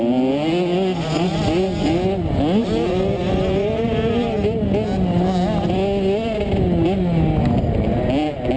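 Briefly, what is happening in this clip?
Small motocross dirt bike engine revving hard and continuously around a dirt track, its pitch climbing and falling over and over with throttle and gear changes. Heard from the rider's helmet, with other small bikes racing close by.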